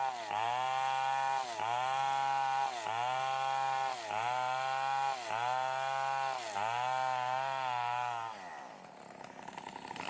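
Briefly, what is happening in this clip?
Chainsaw cutting into a coconut tree trunk.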